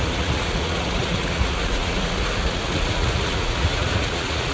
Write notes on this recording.
hard to believe by this not current google snapshot, but here will appear a modern fountain archiecture next to a tram stop, soundmap d: social ambiences/ in & outdoor topographic field recordings